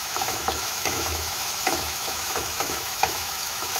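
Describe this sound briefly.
Potatoes, onions and spice paste frying in oil in a non-stick wok, with a faint steady sizzle.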